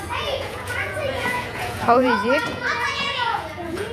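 Young children's voices, chattering and calling out in a high pitch, with one call that swoops down and back up about two seconds in.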